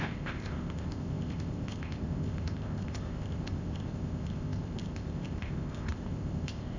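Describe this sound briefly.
Scattered small clicks and ticks of a nut driver turning M3 hex cap screws into a mecanum wheel's hex adapter, the tool and parts knocking as they are handled, over a faint steady hum.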